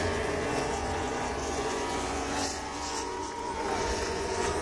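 MotoGP racing motorcycles' engines running as the bikes ride past, several engine notes overlapping; about four seconds in one note falls in pitch as a bike moves away.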